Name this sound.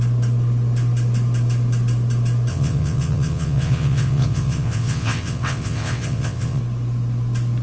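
ceiling fan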